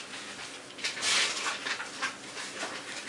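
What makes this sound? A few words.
plastic packaging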